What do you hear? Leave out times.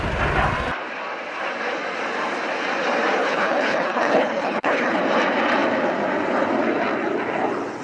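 Jet aircraft of an air display flying over, a steady rushing engine noise with a low rumble, with spectators' voices around.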